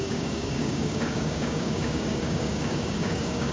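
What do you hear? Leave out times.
Heidelberg Speedmaster SM 102 four-colour sheetfed offset press running.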